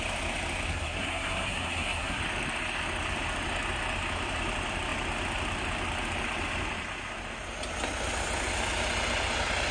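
Semi truck's diesel engine idling steadily, heard close by, with a short dip in loudness about seven seconds in.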